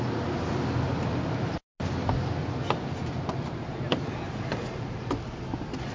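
Footsteps on wooden stair treads: a row of sharp knocks a little under two a second, over steady street noise.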